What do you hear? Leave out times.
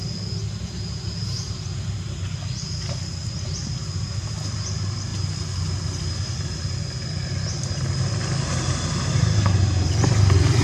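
A motor vehicle's engine running nearby.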